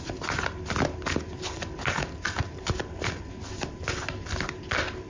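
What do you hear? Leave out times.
Oracle card deck being shuffled by hand.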